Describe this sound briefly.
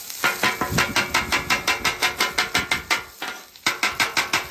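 Butter and garlic sizzling on a Blackstone steel flat-top griddle.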